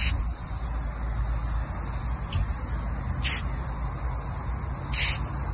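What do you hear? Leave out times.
Rhinoceros beetle hissing, a high-pitched hiss that goes on and swells and fades in level.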